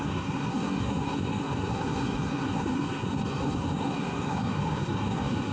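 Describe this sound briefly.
Gas brazing torch flame burning with a steady, even rushing noise as it heats and brazes a copper tube joint on a refrigerator compressor.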